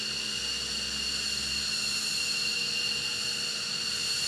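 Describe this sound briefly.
F-15C Eagle's Pratt & Whitney F100 turbofan engines spooling up during engine start.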